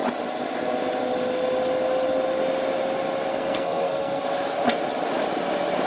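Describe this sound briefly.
Electric train running, heard from the driver's cab: a steady rumble that grows louder as it picks up speed.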